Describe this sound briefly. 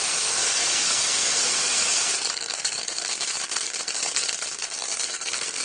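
Starget 'Flashing Light' ground fountain firework spraying sparks with a steady hissing rush and crackle.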